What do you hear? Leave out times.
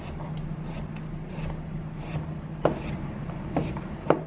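A chef's knife cutting kabocha squash on a cutting board: irregular sharp knocks as the blade goes through the hard flesh and skin and strikes the board, over a steady low hum.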